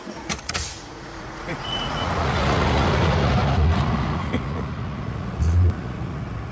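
Bus pulling away: its engine swells over a couple of seconds, then settles into a steady low running hum. There are sharp metallic clanks about half a second in and two low thumps later on.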